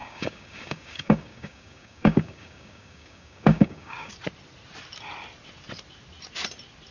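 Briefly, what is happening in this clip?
A cardboard box being handled and cut with a small blade: four sharp knocks, with lighter taps and faint scraping and rustling of the cardboard between.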